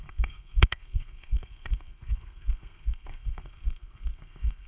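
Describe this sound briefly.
Canyon Spectral mountain bike rattling and thudding over a bumpy dirt singletrack: a dense, irregular run of low thumps and knocks, with a handful of sharper clacks among them and a faint hiss that swells and fades.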